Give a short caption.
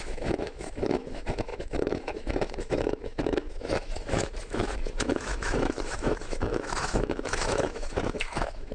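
Close-miked crunching and chewing of freezer frost and crushed ice, dense and continuous, with a metal spoon scraping through the ice.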